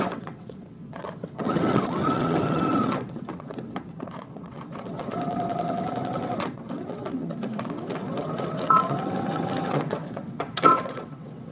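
Electric domestic sewing machine stitching through layers of denim in several short runs, its motor whine rising and falling in pitch as it speeds up and slows between stops. A few sharp clicks come near the end.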